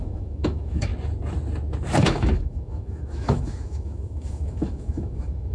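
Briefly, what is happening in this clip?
Scattered clicks and knocks of the headliner and plastic trim in a pickup cab being worked loose from their fastenings.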